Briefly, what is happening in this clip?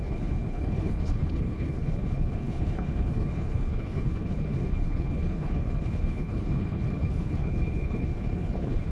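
Airliner cabin noise: a steady, loud deep rumble from the engines and air, with a few faint steady hums above it.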